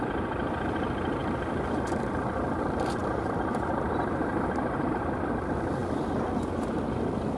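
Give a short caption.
Ship engines and machinery running with a steady rumble, with a few faint ticks on top.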